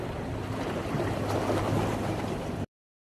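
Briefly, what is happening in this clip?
Sea waves washing against the rocks of a breakwater, with wind on the microphone and a faint steady low hum underneath.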